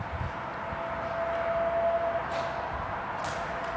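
Hand-held orange smoke grenade hissing steadily as it burns, with a thin whistling tone running through it that is loudest in the middle. Two brief sharper hisses come near the end.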